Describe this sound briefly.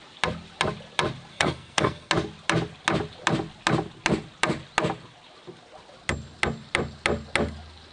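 Hammer driving nails into wooden boards.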